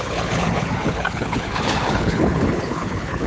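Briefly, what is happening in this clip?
Komatsu D20A bulldozer's diesel engine running steadily, with scattered knocks and clanks from the working machine.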